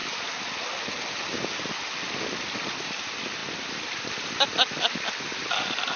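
Steady rush of running water. About four and a half seconds in, three short voice sounds break in, and there is another brief one near the end.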